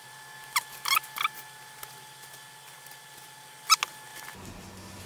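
A few short squeaks and clicks from handling the brush-cap jar of liquid insulating coating: a cluster of three about a second in, and two more near four seconds.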